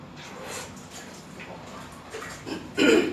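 A few faint, soft noises over low room sound, then a short, loud burst of a man's voice about three seconds in.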